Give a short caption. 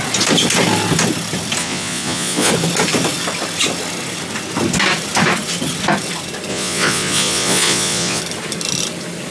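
Fishing reel clicking as the rod is worked against a fish.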